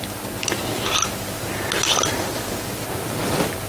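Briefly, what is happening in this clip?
A metal spoon clinking and scraping against glass as frozen yogurt is scooped from a small glass dish into a glass bowl of berries: a handful of light, short clinks with a brief ring, at uneven intervals.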